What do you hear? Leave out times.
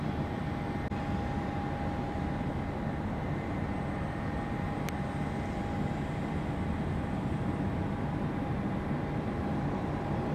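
Jet airliner engines running at taxi power.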